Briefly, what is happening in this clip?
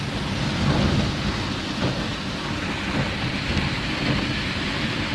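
Heavy rain drumming on a car's roof and windshield, heard from inside the moving car: a dense, steady patter of drops over a constant low rumble.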